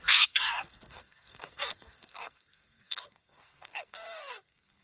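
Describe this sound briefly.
Alexandrine parakeets squawking: a string of harsh, short calls, many falling in pitch.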